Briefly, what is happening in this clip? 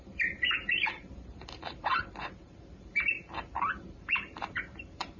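Budgerigar and barred parakeet chattering.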